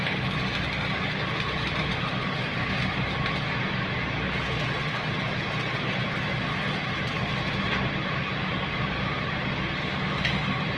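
A machine running steadily: an engine-like drone with an even hiss over it, unchanged throughout.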